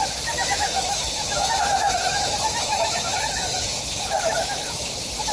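A chorus of frogs calling together, many rapid pulsed croaks overlapping without a break, swelling louder about one and a half seconds in and again near the end, over a steady hiss.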